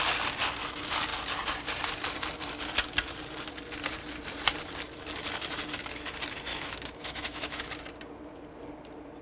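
Crinkling of a foil bag and the light patter of candy sprinkles being shaken out over brownie batter in a baking pan, with many small clicks; it dies away about eight seconds in.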